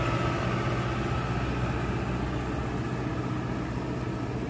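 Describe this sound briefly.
An engine running steadily with an even hum.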